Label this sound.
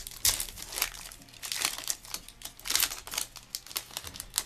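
card pack wrapper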